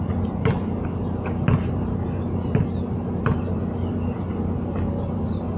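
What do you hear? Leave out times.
Basketball bouncing on a concrete court.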